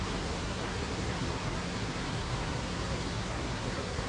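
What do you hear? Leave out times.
Waterfall roaring: a loud, steady, dense rush of falling water.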